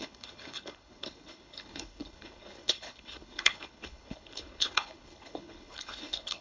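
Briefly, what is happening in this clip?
A person chewing sushi rolls close to the microphone, with many short wet mouth clicks throughout.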